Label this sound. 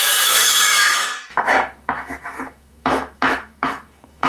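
circular saw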